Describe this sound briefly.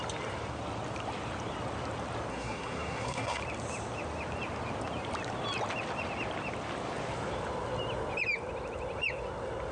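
Birds calling over a steady outdoor hiss: a few scattered short calls.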